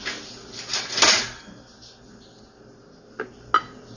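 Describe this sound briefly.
Metal utensil scraping and clinking against a glass jam jar: a series of short scrapes and sharp clicks.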